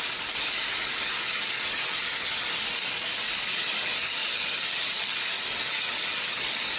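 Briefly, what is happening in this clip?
Homemade band sawmill running steadily, its motor and band blade making an even, unbroken whir.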